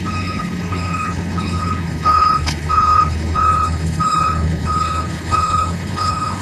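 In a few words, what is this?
backup alarm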